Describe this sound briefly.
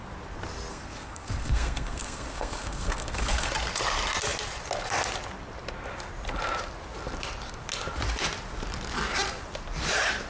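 Clicks, knocks and rattles of electric fans being handled and set up, over a low rumble.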